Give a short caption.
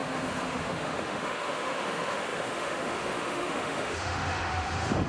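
Diesel engines of Shantui DH17C2 crawler bulldozers running steadily while they push dirt.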